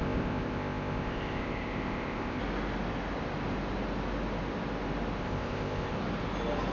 Pont en U, Bordeaux, France - BDX Gare 01
train station
Captation : ZOOMH6
Nouvelle-Aquitaine, France métropolitaine, France, August 2022